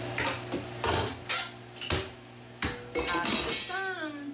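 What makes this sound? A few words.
microwave oven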